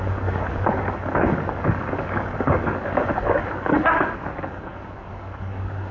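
Horse's hooves thudding on dirt as a horse is ridden in and pulled up, the strokes loudest about three and a half seconds in, over the steady low hum and hiss of an old film soundtrack.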